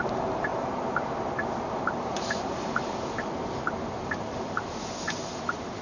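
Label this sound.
turn signal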